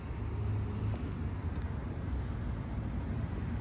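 Steady low rumble with a faint hiss of background noise and no distinct events.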